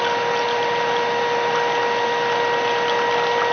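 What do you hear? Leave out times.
Ninja Foodi air fryer running on broil, its fan giving a steady whirring hum, while gravy trickles from a gravy separator into a plastic measuring cup with faint patters.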